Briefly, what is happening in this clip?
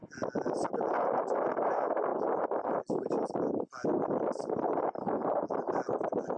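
Wind buffeting the camera microphone in an open yacht cockpit.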